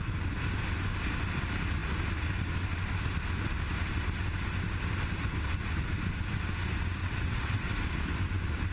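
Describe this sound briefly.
Kawasaki KLR650's single-cylinder four-stroke engine running steadily at highway cruising speed, with steady wind rush from riding at speed.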